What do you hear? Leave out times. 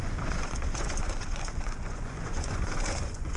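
Wind buffeting a bike-mounted camera's microphone during a mountain bike descent on a dirt trail, with a constant low rumble from the tyres on the ground and scattered knocks and rattles as the bike rides over bumps and stones.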